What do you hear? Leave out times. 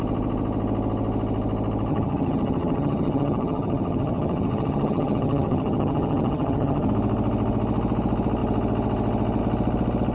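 Small tractor engine running steadily, hauling a subsoiler (soil loosener) through the ground.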